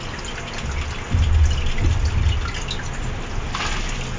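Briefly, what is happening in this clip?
Watery tomato gravy boiling in an aluminium pot on a gas stove, its bubbles making scattered small pops and drips.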